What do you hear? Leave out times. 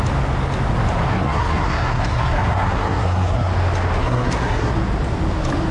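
Steady city-street traffic.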